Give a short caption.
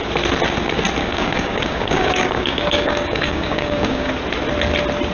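Kitten eating raw ground chicken and egg from a bowl.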